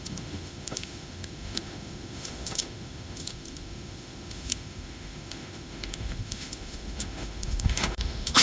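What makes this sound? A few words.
revolver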